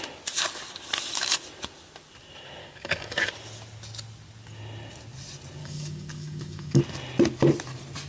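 A trading card being sleeved: light crinkling and scratching of a thin plastic penny sleeve, then the sleeved card sliding into a rigid plastic top loader. Three sharp plastic taps come in quick succession near the end, over a faint low hum.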